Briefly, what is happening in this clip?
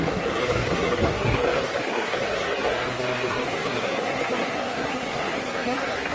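Steady hum and hiss of a machine-like background noise.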